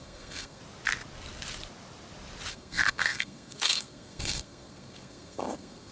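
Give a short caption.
Eggshell cracking as a large egg hatches.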